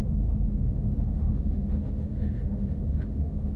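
Steady low drone of a ship's engine and machinery heard on board the vessel, with no distinct wave crashes.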